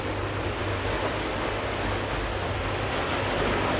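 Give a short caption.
Waves breaking and washing over shore rocks, a steady rush of surf that swells and eases gently.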